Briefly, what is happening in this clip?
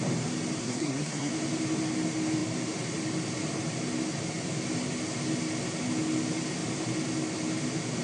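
NMBS AM62 classic electric multiple unit running at speed, heard from inside the driver's cab: a steady hum over the rumble of the wheels on the rails.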